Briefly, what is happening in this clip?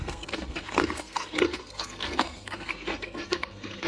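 Packed freezer frost being bitten and chewed.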